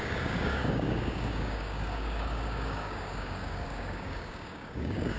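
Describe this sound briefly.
Jeep Wrangler JK's diesel engine running as it drives over sand dunes, with wind rushing over the outside-mounted camera microphone.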